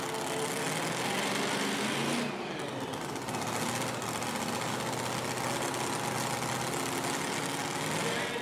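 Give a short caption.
Supercharged engine of a super modified two-wheel-drive pulling truck at full throttle dragging a weight-transfer sled.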